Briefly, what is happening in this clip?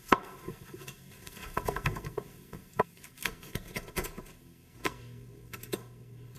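Kitchen utensil clatter: a knife cutting and tapping on a wooden cutting board, with a plate and utensils being handled, making irregular clicks and knocks.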